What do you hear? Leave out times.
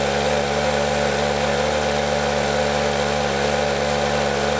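Two-stroke chainsaw running at high revs in a chainsaw mill, ripping a log lengthwise into planks.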